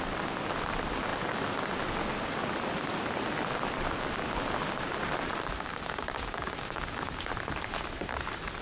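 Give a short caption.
Heavy rain falling steadily, a dense clatter of countless drops hitting a surface.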